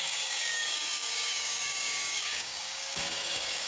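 Handheld electric angle grinder running with its abrasive disc grinding against a steel angle-iron frame: a steady hissing screech over the motor's whine. Near the end it eases off for about half a second, then bites into the metal again.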